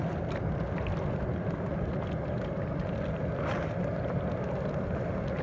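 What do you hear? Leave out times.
A long wooden spatula stirring thick ground masala paste through prawns in a large aluminium pot, with a few faint scrapes, over a steady low rushing noise.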